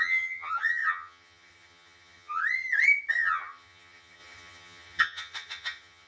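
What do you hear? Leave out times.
Cockatiel whistling short rising-and-falling two-note phrases.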